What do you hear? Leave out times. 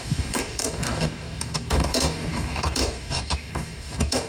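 Irregular metallic clicks and clacks of an Airstream door latch and its mounting hardware being handled and fitted onto the door.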